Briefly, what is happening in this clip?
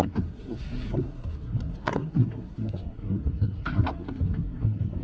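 Water slapping and lapping against the hull of a small open boat drifting with its engine off, with wind rumbling on the microphone.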